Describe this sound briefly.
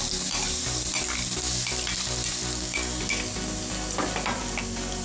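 Minced garlic frying in hot cooking oil: a steady sizzle that starts suddenly as the garlic hits the oil, with scattered pops and crackles.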